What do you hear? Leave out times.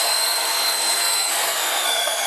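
Electric disc grinder grinding a steel bar clamped in a bench vise.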